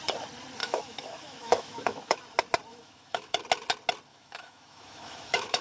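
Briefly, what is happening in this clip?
A metal ladle stirring chicken karahi in a metal karahi, knocking and scraping against the pan in sharp, irregular clicks, over the steady sizzle of the cooking gravy.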